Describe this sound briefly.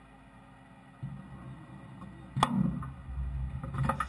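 Fadal VMC5020A vertical machining center going through a tool change: a steady machine hum.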